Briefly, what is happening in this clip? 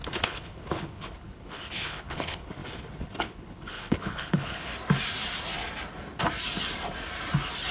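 Small paper cards being slid one by one across a wooden tabletop and set in place: irregular soft swishes of paper rubbing on wood, with an occasional light tap as a card is put down.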